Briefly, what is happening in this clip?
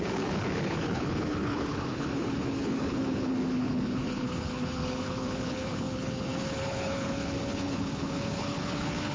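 A 2012 BMW S1000RR's inline-four engine running at racing speed. Its pitch climbs high, drops away, and climbs again several times as the rider shuts off and gets back on the throttle.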